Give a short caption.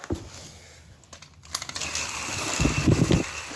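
Battery-powered Thomas & Friends toy trains running along plastic track: a steady whirring rattle.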